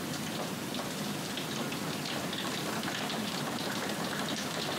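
Light rain falling: a faint steady hiss with scattered drops ticking irregularly.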